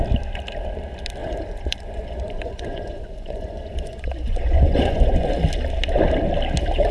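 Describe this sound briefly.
Muffled underwater sound picked up by a submerged camera: water sloshing and bubbling.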